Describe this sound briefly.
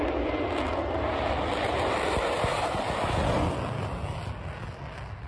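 Fighter jet flying past.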